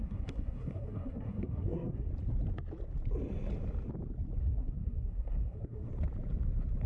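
Strong wind buffeting the camera microphone: a loud, steady low rumble, with a few light clicks and knocks over it.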